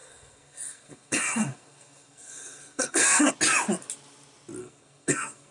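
A man coughing after smoking cannabis from a bowl: one cough about a second in, a loud run of coughs in the middle, and a last single cough near the end.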